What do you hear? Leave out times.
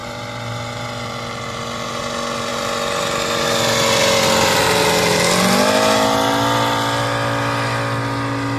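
Engine of a quarter-scale radio-controlled Stearman biplane flying a low pass. It grows louder as it approaches.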